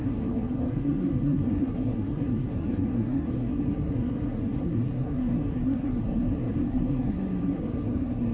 neue maastrichter, backyard - neue maas, abluft / exhaust
22.04.2009 21:00 abluft der tiefgarage, exhaust of the basement garage.